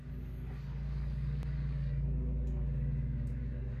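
A steady low mechanical hum, such as a motor or appliance running, with a faint click about one and a half seconds in.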